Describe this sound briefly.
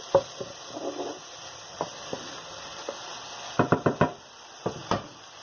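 Minced garlic and green chili sizzling in hot oil and butter in a pan.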